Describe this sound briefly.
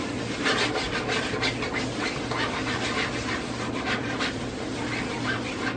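Hands rubbing and rolling a piece of soft yeast dough on a floured granite countertop.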